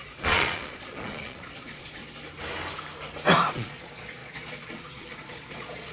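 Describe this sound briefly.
Water trickling in a glasshouse pond over a steady low hum.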